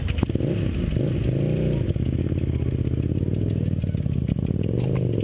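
Several motorcycle engines running close by, idling, with an engine revved up and back down about one and a half seconds in and again near the end as bikes pull out.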